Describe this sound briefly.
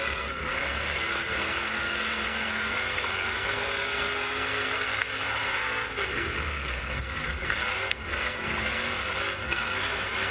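Dirt-track race car engine heard from inside the cockpit at racing speed, running loud. Its pitch rises and falls again and again as the throttle goes on and off.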